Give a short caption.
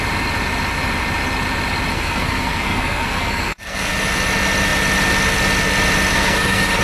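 JCB JS200 tracked excavator's diesel engine running steadily with its hydraulic pump loaded, a rough drone the owner calls snoring badly, the pump very rough.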